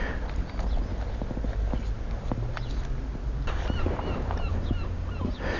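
Footsteps on a concrete path, irregular sharp steps over a steady low rumble of wind on the microphone.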